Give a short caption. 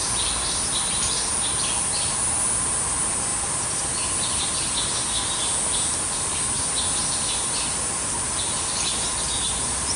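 Outdoor ambience: a steady hiss with a faint steady high whine.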